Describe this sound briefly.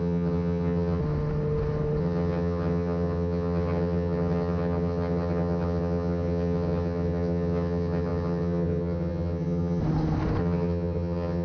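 Yamaha XJ6 600 cc inline-four motorcycle engine running steadily at highway cruising speed, its note climbing slowly.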